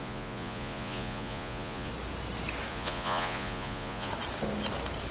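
Scattered light clicks and clinks of steel surgical instruments, a needle driver and clamps, handled while a large suture needle is passed through a cloth-covered uterus model; the clicks come in small clusters, busiest in the second half.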